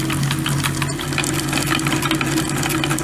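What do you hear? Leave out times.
A single salvaged unipolar stepper motor turning the Z-axis: buzzing steadily with a fast, even stepping rattle as it drives two lead screws through a timing belt.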